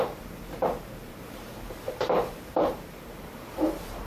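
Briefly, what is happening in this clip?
Stiletto high heels clicking on a laminate floor as the wearer steps and shifts their feet: sharp single taps at irregular intervals.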